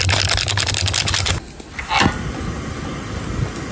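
Rapid crinkling and clicking of cup-ramen packaging being opened and handled. Then, about two seconds in, a single sharp click, followed by the soft steady hiss of a portable gas stove burner.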